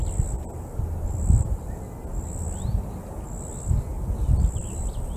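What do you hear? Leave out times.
Outdoor woodland ambience that cuts in after a brief silence.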